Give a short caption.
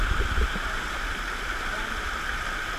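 Steady rush of flowing stream water.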